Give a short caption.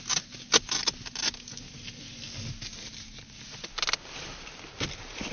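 A zipper being pulled in several quick rasping strokes, with cloth rustling, after a few light clicks.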